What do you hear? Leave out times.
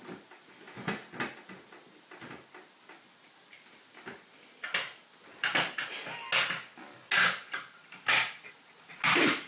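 Small hands slapping and patting the front of a stainless-steel dishwasher.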